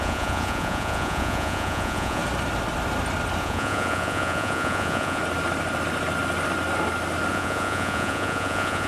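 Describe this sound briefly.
Heavy diesel road-paving machinery running steadily, with a constant high whine over the engine noise.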